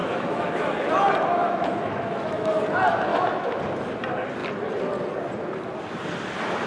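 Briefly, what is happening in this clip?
Ice hockey play on a rink: skates scraping on the ice, with sticks and puck clacking and sharp thuds of the puck or players hitting the boards, among scattered shouts from players.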